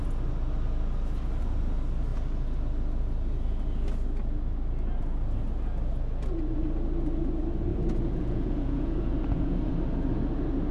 Hoofddorp, Nederland - Car Wash
The first half of a 6 minute carwash, that operates fully automatically.